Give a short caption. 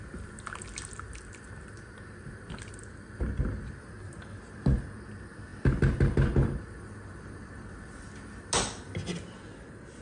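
Wooden spoon stirring and knocking against a pot of simmering banga (palm-nut) soup.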